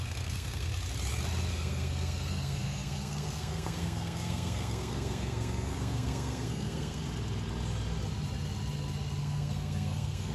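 Bone Shaker monster truck's engine running and revving, its pitch rising and falling as it drives.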